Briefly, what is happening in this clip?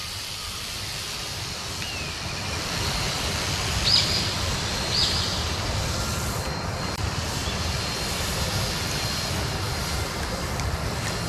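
Electric motor and 10-inch propeller of a small home-built radio-controlled plane running steadily in flight just after a hand launch, heard under a steady rushing noise.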